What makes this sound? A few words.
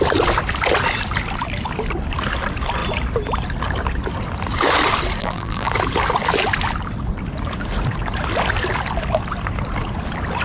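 fish splashing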